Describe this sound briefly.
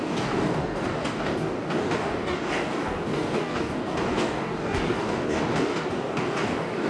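R46 subway train pulling out of the station.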